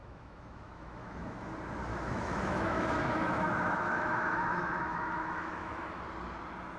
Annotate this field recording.
Traffic Sound, Binaural recordings, Sony PCM D50 +Soundman OKM II